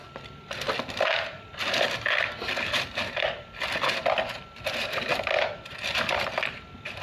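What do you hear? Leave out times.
Wooden fortune sticks clattering in their cylinder as it is shaken to draw a fortune stick: a fast, uneven rattle in two long runs.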